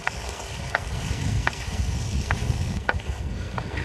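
A wooden spoon stirring okra and cream in a hot clay karahi, scraping the pot in short strokes about every two-thirds of a second, with the food sizzling from the pot's retained heat.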